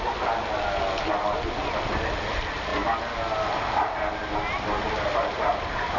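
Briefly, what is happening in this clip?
Heavy tropical rain with wind buffeting the microphone.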